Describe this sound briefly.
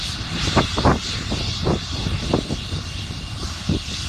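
Helicopter standing on the ground with its twin turbine engines running: a steady high whine over a constant low rumble, broken by irregular low thuds.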